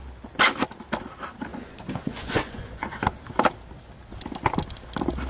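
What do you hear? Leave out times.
Scattered light knocks and clicks as a handheld camera is handled and set down on the shop floor, over a low steady hum.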